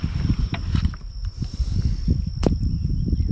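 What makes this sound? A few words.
fly casting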